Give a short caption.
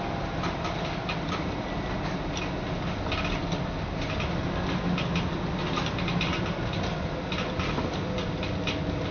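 Scania N94UD double-decker bus on the move.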